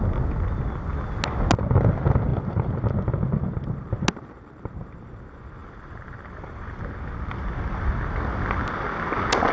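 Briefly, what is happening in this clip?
Aerial fireworks shells bursting.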